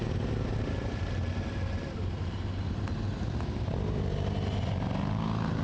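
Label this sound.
motorcycle engine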